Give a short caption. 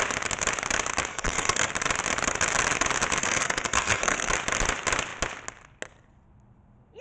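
Ground fountain firework spraying sparks.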